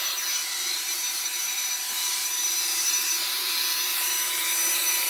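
Handheld hair dryer running steadily, blowing air over a wet stone countertop to dry it; a thin high whine sits over the rush of air.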